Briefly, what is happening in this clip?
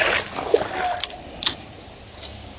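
An angler walking a sandy riverbank while handling a fishing rod and reel.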